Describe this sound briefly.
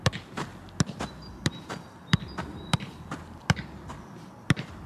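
A football tapped over and over with football boots during ball-control touches on artificial turf.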